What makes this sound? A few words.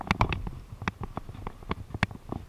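handling noise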